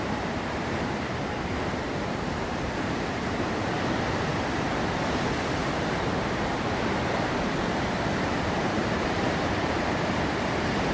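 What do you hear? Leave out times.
Rough sea surf breaking over the rocks below in a steady, continuous rush.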